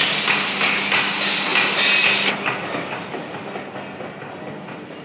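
Rhythmic metallic clanking of a manually worked water pump in use, about three to four knocks a second, over a steady low hum; the clatter drops away about halfway through.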